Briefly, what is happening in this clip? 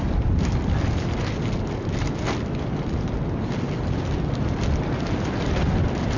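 Wind buffeting the microphone with a loud, steady rumble, while plastic sheeting crackles and rustles in sharp bursts at irregular moments.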